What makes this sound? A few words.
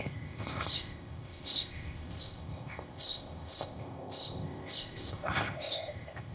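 bird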